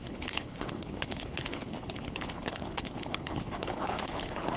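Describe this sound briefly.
Sausages on metal skewers sizzling over a charcoal grill, with dense, irregular crackling and popping from fat spitting onto the hot coals.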